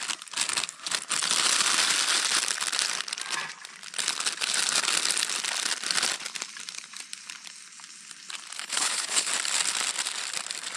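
Plastic packaging of a bagged salad kit being handled and crinkled, in irregular crackly spells, with a quieter stretch about two thirds through.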